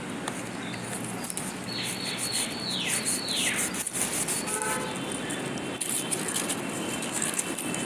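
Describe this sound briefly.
A knife cutting and scraping at a ponytail palm's woody stem to sever an offset, with crackling, leaf rustling and handling noise close to the microphone.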